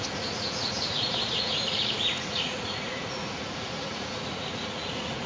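A songbird singing one quick phrase of rapid short high notes that falls in pitch over about two seconds, faint against a steady outdoor hiss.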